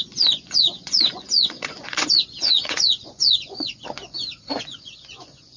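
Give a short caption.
Chickens cheeping.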